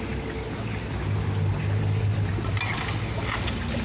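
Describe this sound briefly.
Small creek trickling steadily.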